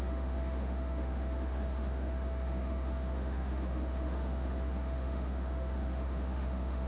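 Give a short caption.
Steady, loud low engine drone holding one constant pitch throughout, like an engine idling close by.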